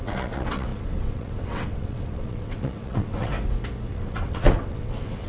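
Kitchen handling sounds as a plastic juice jug is put away: a few soft knocks and rustles, with one sharper knock about three-quarters of the way through.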